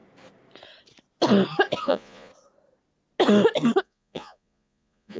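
A person coughing in two short bouts, one about one and a half seconds in and another about two seconds later.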